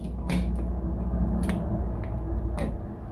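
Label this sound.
toy train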